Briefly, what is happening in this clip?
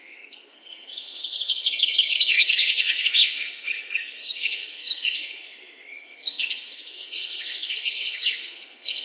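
Songbirds chirping and singing: quick runs of high, rapid trills and tweets, overlapping one another, with a few brief lulls.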